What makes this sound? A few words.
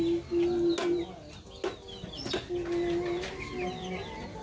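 rooster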